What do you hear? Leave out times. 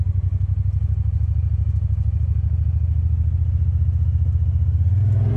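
Side-by-side UTV engine running steadily as the vehicle drives along a dirt track.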